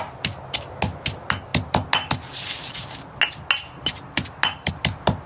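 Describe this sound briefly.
Stone pestle pounding herbs, chilli and garlic in a stone mortar.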